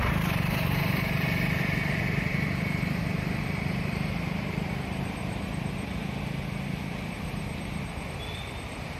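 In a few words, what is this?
engine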